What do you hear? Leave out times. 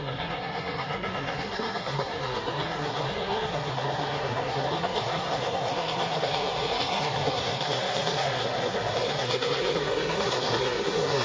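Narrow-gauge K-28 class 2-8-2 steam locomotive working a passenger train.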